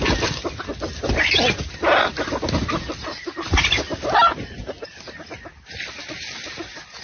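Wild junglefowl clucking: about four short calls in the first half, the last one rising in pitch.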